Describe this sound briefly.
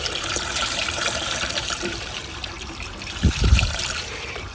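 A 1920 Vitrite Devoro toilet flushing.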